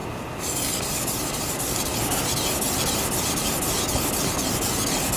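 Gyuto kitchen knife edge being stroked back and forth on a wet 3000-grit Suehiro whetstone, a steady gritty rubbing that starts about half a second in and stops shortly before the end. This is a fine-stone polishing pass on the secondary bevel, raising only a very small burr.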